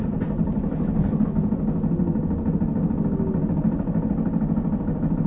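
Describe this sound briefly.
Inside a ZiU-682G trolleybus in motion: a steady rumble of the running gear and road with scattered rattles. A whine from the electric drive rises and falls in pitch a couple of times as the trolleybus changes speed.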